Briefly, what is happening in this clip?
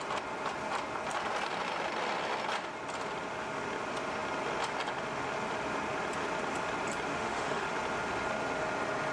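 Cincinnati No. 6 Dual Power vertical mill's power feed drive and gearing running steadily while the table feed rate is power-shifted from its slowest speed up toward its fastest. It makes a dense whirring gear noise with faint ticking and a held tone.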